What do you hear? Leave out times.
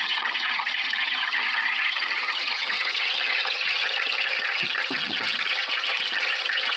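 Battered walleye pieces frying in hot grease in an electric skillet: a steady, dense crackling sizzle.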